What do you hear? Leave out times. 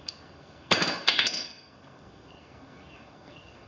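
Light metal clicks as a loosened oil drain plug is worked out by hand.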